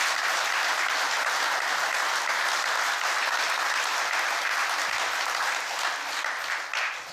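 Congregation applauding: many hands clapping together, with single sharper claps standing out. The applause dies away near the end.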